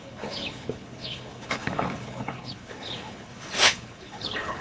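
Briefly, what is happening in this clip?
Light metal clicks and taps as a screwdriver pries a coil spring into the Power Trax No-Slip locker in the differential carrier.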